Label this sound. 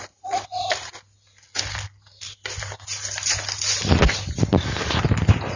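footsteps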